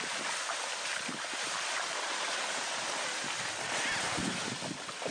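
Plastic tarp loaded with rice sheaves being dragged over rice stubble: a steady rustling, scraping hiss of plastic and dry straw, with a few heavier scuffs about four seconds in.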